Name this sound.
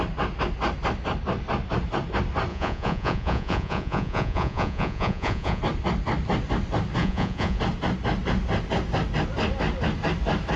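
steam locomotive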